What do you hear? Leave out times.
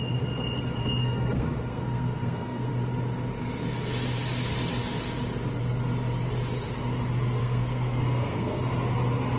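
Sydney Trains double-deck electric train leaving an underground station platform.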